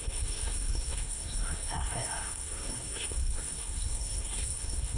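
Hens giving soft, quiet clucks while pecking at watermelon and grain, with a few faint taps from their beaks in a metal feed pan.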